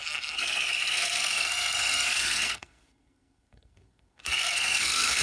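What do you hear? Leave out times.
Electric drill with a 1.5 mm bit running in two bursts with a steady whine, boring a hole in a car's outer door handle.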